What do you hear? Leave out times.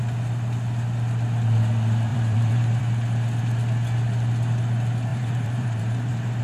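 New Holland combine harvester's diesel engine and threshing machinery running as it harvests rice.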